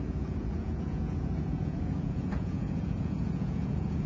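Steady low rumble of a large engine running at idle.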